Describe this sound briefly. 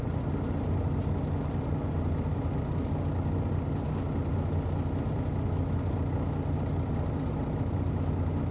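Detroit Diesel Series 60 inline-six diesel of a 2002 MCI D4000 coach, heard from inside the bus and running at a steady, unchanging engine speed, a low drone.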